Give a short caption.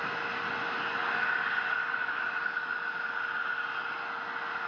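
Distant roar of an H-IIB rocket in powered flight, a steady rushing noise with a faint steady hum under it.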